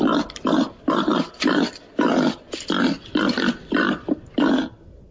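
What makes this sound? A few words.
babirusa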